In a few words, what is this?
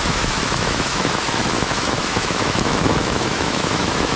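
rain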